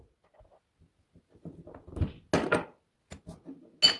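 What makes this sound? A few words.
drill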